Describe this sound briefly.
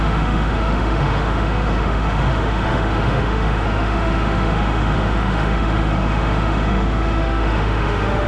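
Compact tractor's engine running steadily while the tractor plows snow with its front blade.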